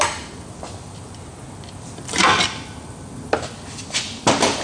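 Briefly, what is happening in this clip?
A cordless power tool running in short bursts as it backs the bolts out of a truck's rear differential cover.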